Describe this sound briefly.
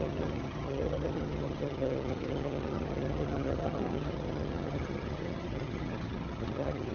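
Indistinct conversation among a small group of people over the steady low hum of an idling vehicle engine.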